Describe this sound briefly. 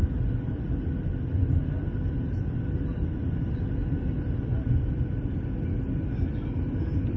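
Jet airliner cabin noise on descent: a steady low rumble of engines and airflow, with a faint steady hum above it.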